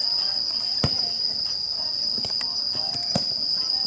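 Insects chirring in a steady, high-pitched, unbroken trill. A sharp thump of the futsal ball being kicked comes about a second in, and a lighter knock follows a couple of seconds later.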